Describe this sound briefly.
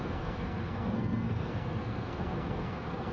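Steady road noise heard from inside a moving car on a wet highway: a continuous rush of tyres and engine.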